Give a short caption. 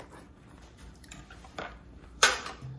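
A knife scoring slits into a whole raw tilapia: scattered light clicks and scrapes, with a few sharp knocks.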